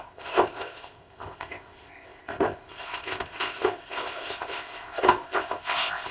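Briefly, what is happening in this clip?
Irregular knocks, clatters and rustling of small items being handled and put into wooden storage boxes.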